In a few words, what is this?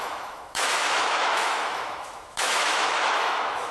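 pistol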